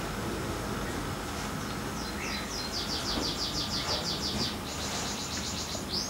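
Young cockatiel chicks begging: a fast run of short, high chirps, about seven a second, from a little after two seconds in, then a brief steady high rasp and three quick squeaks near the end.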